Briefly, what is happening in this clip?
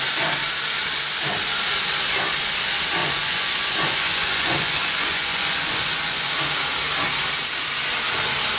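SE&CR H class 0-4-4 tank steam locomotive hissing loudly and steadily as steam escapes from it while it moves slowly along the platform.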